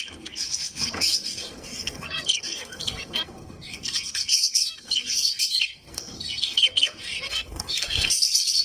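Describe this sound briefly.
A flock of caged zebra finches calling and singing at once: a continuous, busy chatter of many short, high chirps and calls overlapping one another.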